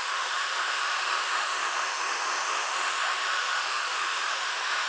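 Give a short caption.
A steady rushing hiss of blown air from a blower-type tool, even throughout, with a faint steady hum beneath.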